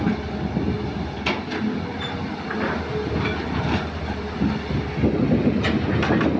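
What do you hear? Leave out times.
Hydraulic excavator working: its diesel engine runs loud and steady under load while the bucket digs and swings. Irregular knocks and clatter come as soil and rocks are dug and dropped into a dump truck's steel bed, and a short whine comes and goes now and then.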